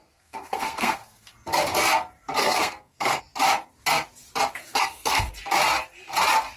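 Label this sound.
scraping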